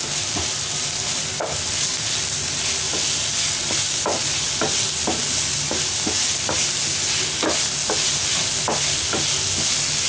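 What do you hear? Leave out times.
Chopped onions and ginger-garlic paste sizzling in hot oil in a pan, at the sautéing stage where the raw paste is being fried.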